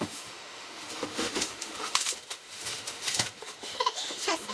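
Large cardboard box being opened by hand: flaps rustling, scraping and creasing in irregular crackles.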